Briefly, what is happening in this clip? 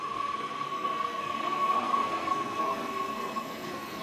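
A train running on the rails with a steady wheel squeal that sinks slightly in pitch, growing louder in two swells.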